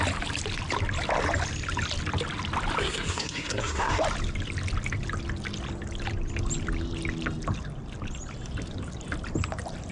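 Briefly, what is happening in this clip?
Kayak paddle strokes: the blades dipping into the water with splashes and water trickling and dripping off them.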